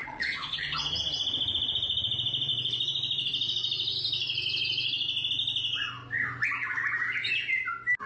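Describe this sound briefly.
White-rumped shama of the Bahorok local variety singing loudly.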